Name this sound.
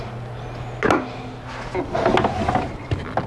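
footsteps and handling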